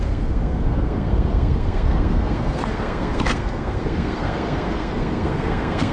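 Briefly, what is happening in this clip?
Sea surf washing onto a beach, a steady rushing noise, with a few short sharp clicks.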